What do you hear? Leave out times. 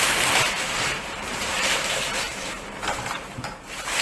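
Domestic sewing machine stitching in short runs through ripstop nylon kite fabric, with crinkly rustling of the nylon as it is pushed and pivoted under the needle.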